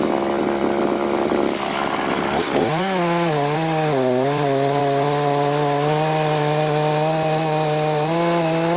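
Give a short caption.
Homelite two-stroke chainsaw cutting through a wild cherry log at full throttle.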